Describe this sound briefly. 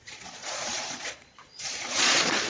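Scuffing and crunching footsteps on a concrete floor littered with rubble and loose paper.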